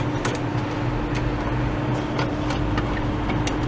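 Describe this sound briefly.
Scattered small clicks of a screwdriver working the screws out of a variable-frequency drive's plastic cover, over a steady low machine hum.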